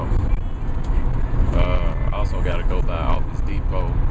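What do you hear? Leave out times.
Steady low road and engine rumble inside a moving car's cabin, with a voice talking at times over it.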